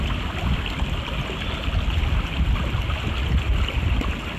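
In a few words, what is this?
creek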